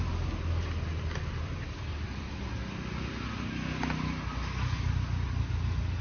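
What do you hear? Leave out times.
Steady low rumble with faint handling sounds of unboxing: a few light clicks and rustles as a keyboard is set down and a coiled Lightning-to-USB cable is lifted out of its cardboard tray.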